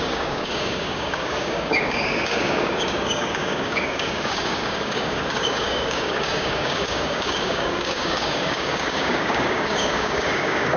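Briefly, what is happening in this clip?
Table tennis balls clicking off bats and the table during a doubles rally, with more ball clicks from other tables across the hall over a steady hum of hall noise. Short high squeaks come now and then.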